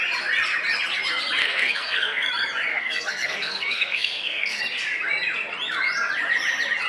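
White-rumped shamas singing, several birds at once: a dense, continuous chorus of quick overlapping whistled phrases and trills.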